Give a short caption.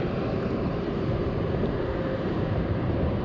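Steady wind rumble buffeting the microphone.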